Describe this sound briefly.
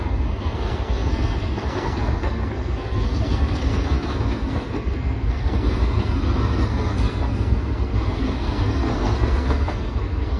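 Loaded double-stack container well cars of a freight train rolling steadily past, with wind rumbling on the microphone.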